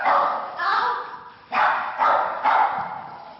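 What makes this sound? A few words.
dog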